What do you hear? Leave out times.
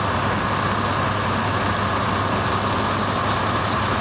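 Mercedes-Benz OH1626 bus's rear-mounted diesel engine idling steadily.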